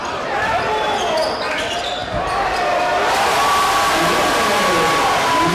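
Live sound of a basketball game in a gym: a basketball bouncing on the hardwood court under a hubbub of crowd and player voices echoing in the hall.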